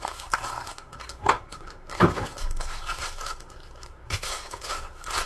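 Plastic wrapping on a trading-card box crinkling and rustling as it is handled and pulled open, with a few louder crackles.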